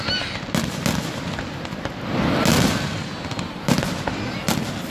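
Aerial fireworks shells bursting in the sky: five sharp bangs at irregular intervals, the loudest about two and a half seconds in.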